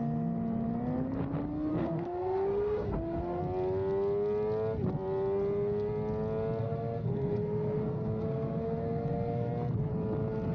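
Honda CB500 motorcycle's parallel-twin engine accelerating hard, upshifting about every two seconds, with the pitch climbing in each gear and dipping briefly at each shift. Wind noise rises over the engine near the end.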